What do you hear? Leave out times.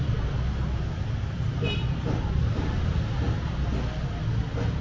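Busy market ambience: a steady low rumble throughout, with indistinct background voices.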